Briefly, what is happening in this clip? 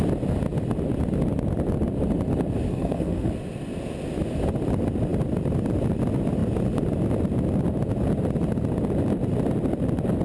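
Wind buffeting the microphone of a paraglider pilot's camera in flight: a loud, steady low rumble that eases a little a few times.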